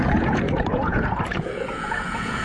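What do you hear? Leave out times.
Scuba diver breathing through a demand regulator underwater.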